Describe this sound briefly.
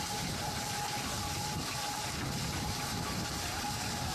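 Steam ploughing engine working, with repeated uneven exhaust beats over a steady high whine.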